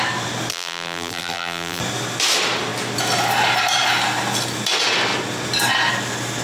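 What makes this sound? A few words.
kitchen work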